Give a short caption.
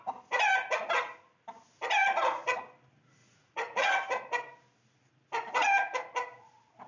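Chicken calling over and over.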